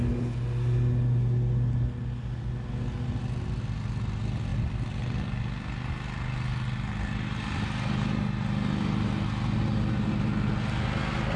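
Commercial stand-on mowers' engines running as they cut grass, a steady engine drone that grows louder near the end as one mower comes close.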